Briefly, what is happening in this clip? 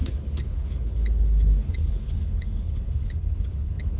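Car cabin noise while driving on wet city streets: a steady low rumble of engine and tyres.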